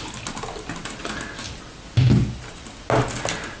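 A Dell Latitude laptop being handled as it is turned over and opened: faint rubbing and light clicks of the plastic case, a short dull knock about two seconds in, and a sharp click about a second later.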